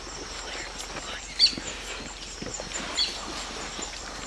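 Bush ambience: a steady high insect chorus, two short bird chirps about one and a half and three seconds in, and scattered footsteps and rustling as people walk through tall grass.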